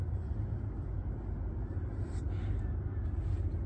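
A steady low outdoor rumble. Twice, a faint soft scrape of a paintbrush laying oil paint onto the painting panel can be heard: about two seconds in and again near the end.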